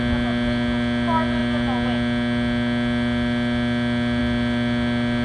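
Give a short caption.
Steady hum made of many fixed tones from a faulty generator, drowning out the outdoor sound.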